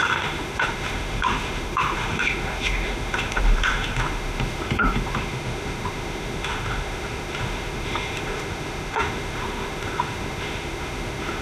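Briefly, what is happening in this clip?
Pickleball rally: sharp hollow pops of the plastic ball off hard paddles and bouncing on the hard court.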